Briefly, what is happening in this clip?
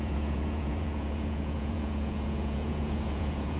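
Single-engine high-wing light aircraft's piston engine and propeller droning steadily in level cruise flight, heard from inside the cabin as a loud, even, low hum.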